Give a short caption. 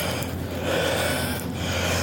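A person breathing heavily while walking.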